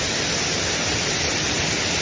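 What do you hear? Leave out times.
Steady rushing hiss of falling and running water from Öxarárfoss waterfall and the river below it, with its drop partly frozen over.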